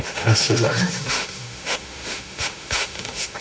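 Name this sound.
stylus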